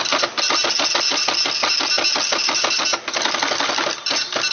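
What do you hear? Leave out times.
Epson LQ-300+II 24-pin dot matrix printer printing text in high-speed draft mode.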